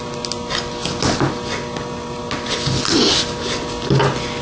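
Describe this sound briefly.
Paper and red double-sided sticky strip being handled: scattered light rustles and clicks.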